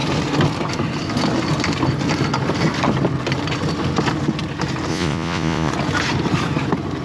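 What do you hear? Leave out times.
Small boat's outboard motor running steadily, with scattered knocks and clicks throughout.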